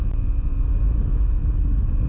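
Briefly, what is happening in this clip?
Honda CRF250L single-cylinder four-stroke engine running while riding on a dirt road.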